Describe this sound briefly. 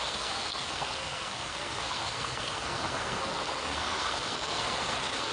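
Sea waves washing against the rocks at the foot of a cliff: a steady rushing with a low rumble underneath.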